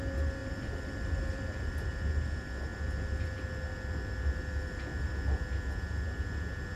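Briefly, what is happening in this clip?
Škoda Vagonka EJ575 electric multiple unit running at speed, heard from inside the carriage: a steady low rumble, a steady whine, and a fainter whine that slowly falls in pitch.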